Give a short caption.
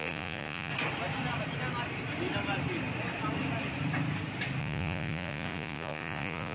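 Busy street ambience: steady road traffic running past, with voices talking in the background.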